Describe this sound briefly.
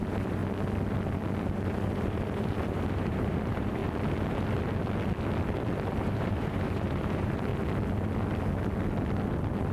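FPV model aircraft's motor and propeller heard from onboard.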